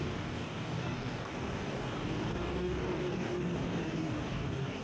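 Steady outdoor traffic noise with a vehicle engine passing, swelling about halfway through and fading again.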